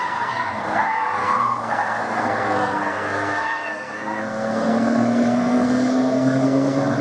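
Two cars' engines accelerating through a corner and pulling away, several engine notes changing in pitch, with a wavering tyre squeal in the first two seconds. From about halfway, another engine note rises slowly as the next car approaches.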